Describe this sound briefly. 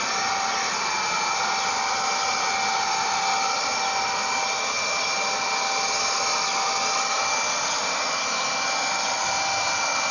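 Handheld electric HVLP paint sprayer running steadily while spraying paint: a continuous motor whine with several steady high tones over a hiss of air.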